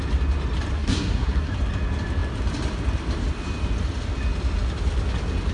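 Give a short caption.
Freight train of boxcars and covered hoppers rolling past: a steady rumble of wheels on rail with a few faint high squeals and clanks, growing slightly louder.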